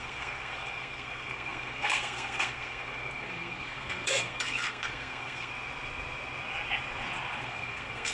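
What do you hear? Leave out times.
Metal spatula knocking and scraping against a large coated cooking pan as a heap of bakasi eels is stirred: scattered sharp clinks.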